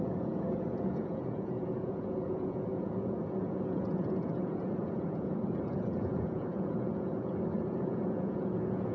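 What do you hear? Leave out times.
Dump truck's engine and road noise while driving at a steady speed: a continuous drone with a few held engine tones that keep the same pitch throughout.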